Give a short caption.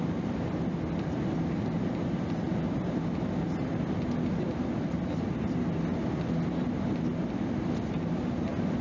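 Steady cabin drone of a Boeing 767-300ER airliner in flight: engine and airflow noise heard inside the cabin, deep and unchanging.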